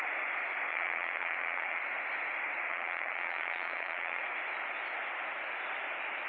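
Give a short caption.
Water rushing from the open spillway gates of a large river dam and churning below it: a steady, even rush of noise, with a few faint clicks.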